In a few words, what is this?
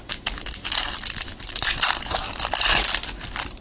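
foil wrapper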